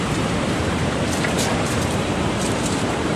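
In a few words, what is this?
river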